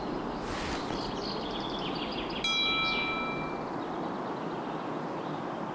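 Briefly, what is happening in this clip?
Outdoor park ambience: birds chirping now and then over a steady background rush.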